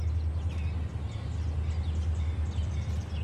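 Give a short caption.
Diesel freight locomotive's multi-tone air horn sounding the grade-crossing signal in the distance: two long blasts, a short one and a final longer, louder one. After the horn stops, the low rumble of the locomotive's diesel engine builds steadily as the train approaches.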